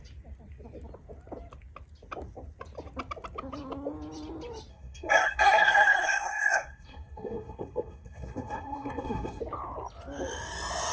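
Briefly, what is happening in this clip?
Chickens clucking and calling.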